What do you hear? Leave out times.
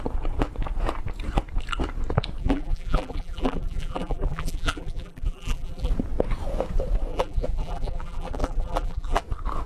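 Frozen passion-fruit ice being bitten and chewed close to the microphone: dense, irregular crunching and cracking of hard ice, over a steady low hum.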